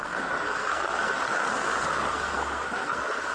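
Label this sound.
ocean waves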